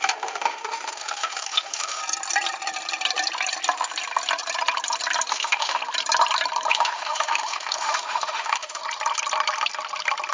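A thin stream of water from a squeeze bottle's filter cap pours steadily into a metal camp mug, splashing as it fills.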